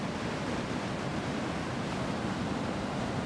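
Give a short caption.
River in spate rushing through rapids and over a waterfall: a steady, even rush of white water.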